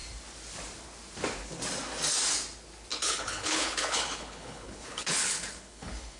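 Kitchen drawer being opened, rummaged in and pushed shut: a series of scattered rattles and knocks, the sharpest about four and a half seconds in.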